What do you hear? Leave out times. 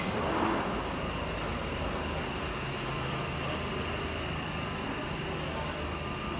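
London Underground Jubilee line train at the platform: a steady low rumble.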